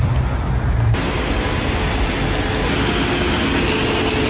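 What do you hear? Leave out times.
Steady low rumble of vehicle noise.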